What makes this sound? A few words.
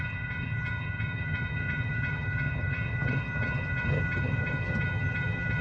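crossing bell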